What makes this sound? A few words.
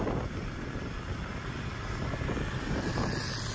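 combine harvester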